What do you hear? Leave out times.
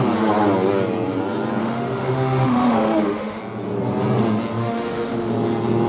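Several tuned four-stroke 150cc underbone race motorcycles at full throttle, their engine notes overlapping and repeatedly climbing and dropping in pitch as the bikes accelerate, shift and pass.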